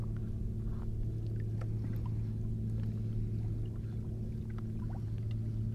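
A steady low hum with a few overtones above it, and faint light clicks and taps scattered over it.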